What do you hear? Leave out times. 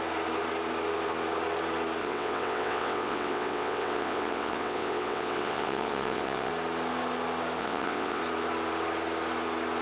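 Single-engine light airplane's piston engine and propeller running, heard from inside the cockpit as a steady drone that does not change in pitch or loudness.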